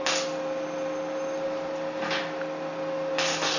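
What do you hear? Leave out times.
Stick (MMA) arc welding with a 2.6 mm electrode at 100 amps: short bursts of arc hiss and crackle.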